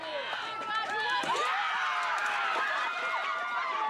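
Softball spectators and players cheering a hit: many high voices yelling and screaming at once, overlapping.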